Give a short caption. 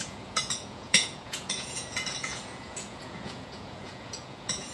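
A metal spoon clinking and scraping against a white ceramic bowl while scooping up rice, in a run of irregular sharp clinks.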